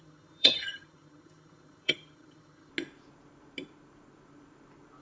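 Metal fork clinking against a ceramic dinner plate while picking up pasta: four short clinks a second or so apart, the first the loudest.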